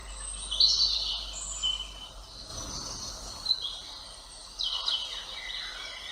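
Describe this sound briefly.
Several small songbirds singing in woodland.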